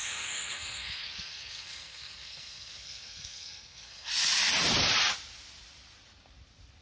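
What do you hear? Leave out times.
A lit skyrocket fizzes.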